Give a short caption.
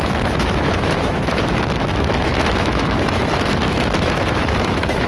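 Wind rushing over the microphone and the steady running noise of the Sevagram Express passenger train at about 90–105 km/h, heard from the side of a moving coach.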